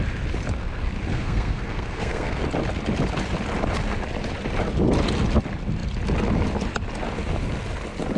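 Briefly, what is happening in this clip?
Wind buffeting the microphone over the running noise of a Trek Fuel EX 7 mountain bike rolling along a forest singletrack, its tyres on dirt with scattered knocks and rattles as it goes over bumps.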